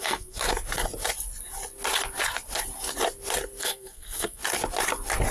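A tarot deck being shuffled by hand: a run of quick, irregular card clicks.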